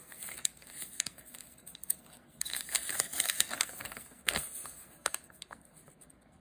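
Folded paper leaflet being handled and turned over by hand: irregular crinkling and rustling, busiest through the middle, with one sharp snap of the paper about two-thirds of the way through.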